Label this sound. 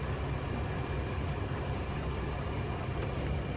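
bus engine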